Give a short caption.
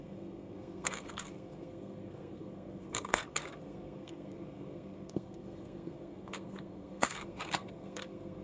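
Small plastic LEGO bricks clattering and clicking in irregular handfuls as they are sifted and handled, with a few single sharp clicks, over a steady low hum.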